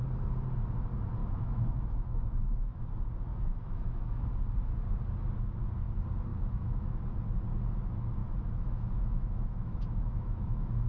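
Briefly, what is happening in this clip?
Mercedes-Benz C63 AMG (W204) 6.2-litre V8 heard from inside the cabin while driving, a steady low rumble.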